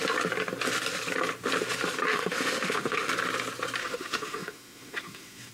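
Folded paper name slips rustling and crinkling as a hand rummages through a giveaway box to draw one, a faint crackle that stops about a second before the end.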